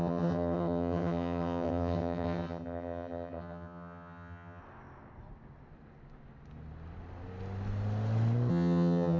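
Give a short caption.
Tuned performance cars accelerating hard one after another, engines rising in pitch and stepping down at each upshift: first an Audi RS6 Avant's twin-turbo V8.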